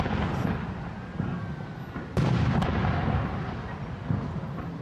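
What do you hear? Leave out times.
Aerial firework shells bursting overhead.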